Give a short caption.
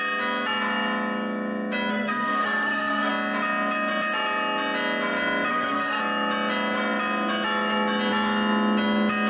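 Church bells from a five-bell Ambrosian-system peal in E3, chimed by hammers in an allegrezza: a quick festive run of strikes across several bells, not tuned to a scale.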